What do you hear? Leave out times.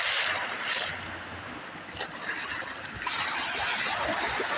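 Shallow sea water splashing and lapping around outrigger fishing boats and at the shore.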